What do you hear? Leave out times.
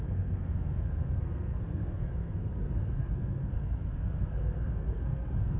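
Road and engine noise of a moving car heard from inside the cabin.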